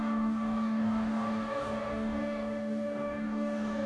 Soundscapes > Indoors
Space Drone Reverbereting - Biennale Exhibition Venice 2025
The sound of a violin transformed into a reverbereting drone Sound recorded while visiting Biennale Exhibition in Venice in 2025 Audio Recorder: Zoom H1essential
reverb, museum, exhibition